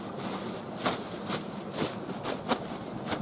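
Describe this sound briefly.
Nylon bivvy bag fabric rustling and crinkling in irregular bursts as it is pulled from its stuff sack and spread out over a tarp groundsheet.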